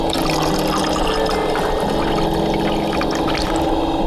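Water pouring in a stream from a plastic water tank into a Snow Peak stainless steel mug.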